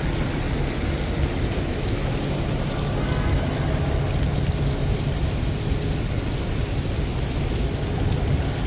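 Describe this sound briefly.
Fountain water splashing steadily into a stone basin, with a low steady hum underneath.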